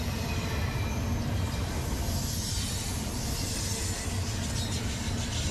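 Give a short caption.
Double-stack intermodal freight train rolling past at speed: a steady rumble and clatter of the well cars' wheels on the rails, with faint high wheel squeals.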